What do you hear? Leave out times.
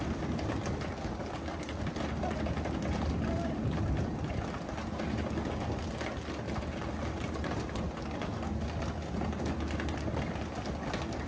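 A fishing boat's engine running steadily under a continuous rush of water spray and splashing at the stern.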